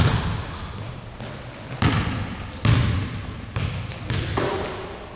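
A basketball striking hard three times, echoing in a large gym, with the last the loudest. Sneakers squeak briefly on the hardwood floor in between.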